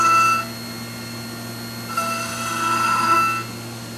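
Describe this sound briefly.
A 5-axis CNC machining centre's spindle runs steadily while a long slender cutter mills the screw-thread grooves into a block of laminated katsura wood.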